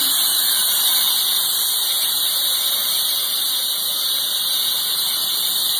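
Self-serve car wash high-pressure wand spraying water onto a car's interior door panel and seat: a steady high hiss.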